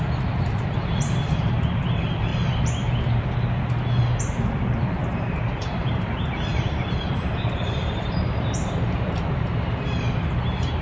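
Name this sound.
birds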